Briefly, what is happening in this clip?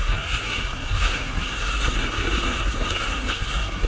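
Crinkling and rustling of a paraglider wing's nylon fabric as it is bunched up by hand, over a low rumble of wind on the microphone.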